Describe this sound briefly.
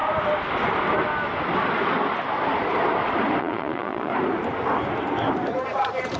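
Steady jet roar from BAE Hawk T1 display jets flying past in formation.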